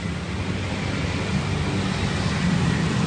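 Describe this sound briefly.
Street traffic.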